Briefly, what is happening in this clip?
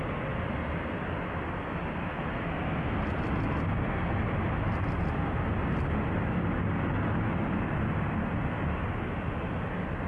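Airbus A350's Rolls-Royce Trent XWB jet engines running as it taxis.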